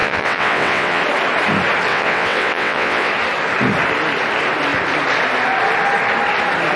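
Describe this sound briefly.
Audience applauding.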